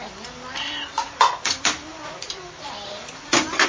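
Metal ladle clinking against an aluminium cooking pot as hotpot broth is scooped: a quick run of sharp clicks about a second in and two more near the end, with a faint murmured voice between them.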